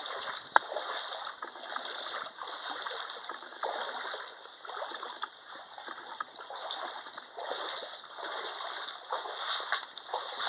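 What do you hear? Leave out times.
Footsteps wading through shallow water, an irregular run of small splashes and sloshes.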